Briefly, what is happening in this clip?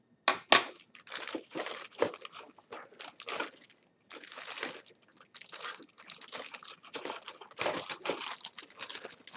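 Clear plastic bag crinkling and rustling in irregular bursts as it is handled around model-kit sprues.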